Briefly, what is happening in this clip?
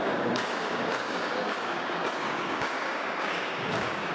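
Volleyball referee's whistle.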